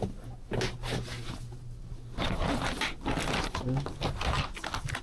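A plastic bag crinkling and rustling as it is handled by hand, with scattered knocks; the crackling is densest from about two and a half seconds in. A low hum sounds briefly in the first half.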